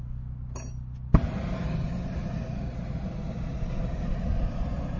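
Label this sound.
gas torch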